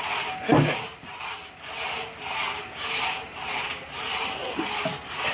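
Sawmill band saw running with a rasping sound that pulses about two to three times a second. About a second in there is one brief loud sound that falls in pitch.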